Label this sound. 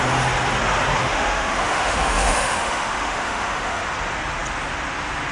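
background noise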